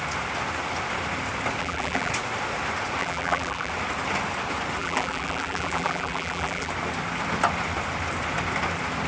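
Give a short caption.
Steady rain falling, with scattered sharp ticks of drops.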